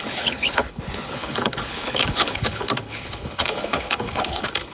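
Irregular small clicks and taps of a satellite coaxial cable's plug being fitted to a caravan's external satellite socket and handled against the plastic service-hatch panel.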